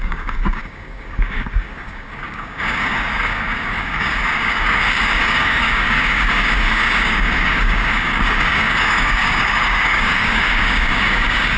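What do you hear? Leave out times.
Snowboard sliding over packed, groomed snow.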